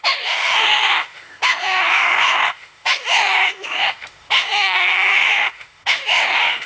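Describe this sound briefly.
French bulldog making strained sounds through its clenched teeth while it hangs and swings from a rope toy.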